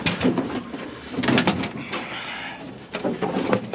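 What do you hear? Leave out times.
Steel barrel grill and its loose parts clanking and scraping as they are shoved onto a wooden trailer deck: a run of irregular metal knocks and scrapes.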